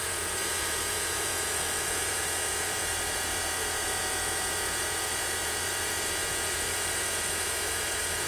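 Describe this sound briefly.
Refrigeration vacuum pump running steadily with a constant mechanical whine, evacuating the air conditioner's refrigerant circuit.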